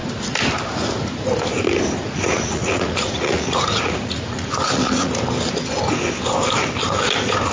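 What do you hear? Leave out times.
Crispy, soft freezer frost being bitten into and crunched right at the mouth, with many sharp crunches at irregular spacing.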